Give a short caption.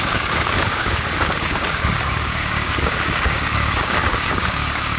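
Motorcycle engines running while riding through city traffic, mixed with road and wind noise on the phone's microphone.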